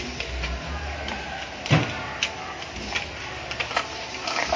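Plastic toy vehicles being handled and set down on stone paving: scattered clicks, with a single heavier knock about two seconds in.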